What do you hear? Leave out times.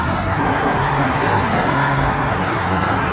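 Road traffic: cars passing on a multi-lane road.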